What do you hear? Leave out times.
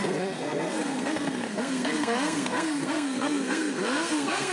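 Stretched-swingarm sport motorcycles revving hard while drifting on spinning rear tyres.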